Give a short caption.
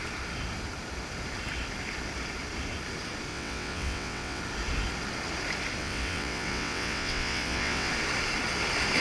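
Whitewater rushing and splashing around a sea kayak's bow as it surfs a tidal standing wave, picked up by a deck-mounted action camera, with low gusty rumbles on the microphone.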